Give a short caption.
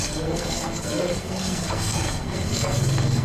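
A spoon stirring tomato ketchup in a steel saucepan, scraping and clinking against the pan.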